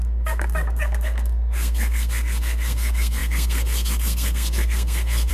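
Hand scrub brush scrubbing fabric sofa upholstery in fast back-and-forth strokes, about five a second, in short bouts at first and then steadily from about one and a half seconds in. A steady low hum runs underneath.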